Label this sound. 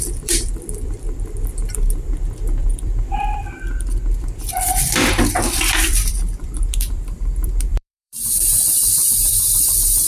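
frying food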